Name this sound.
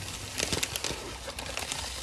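newspaper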